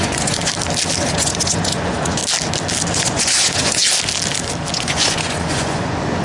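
Plastic foil wrapper of a football trading-card pack crinkling as the pack is opened and the cards handled, in quick, dense crackles with louder bursts about two and a half and three and a half seconds in.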